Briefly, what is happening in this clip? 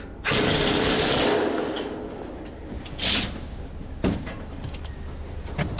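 Makita cordless drill running in several short bursts as it works into a galvanised steel profile.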